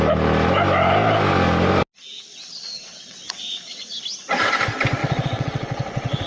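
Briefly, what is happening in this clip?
Yamaha MT-15's single-cylinder engine running at low road speed, heard from the rider's seat.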